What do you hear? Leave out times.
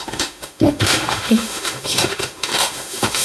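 Hands handling paper craft items and their plastic wrapping on a table.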